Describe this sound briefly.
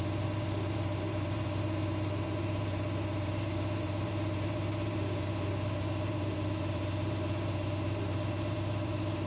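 Shop air compressor running steadily: a constant, loud mechanical drone with a low hum that does not change.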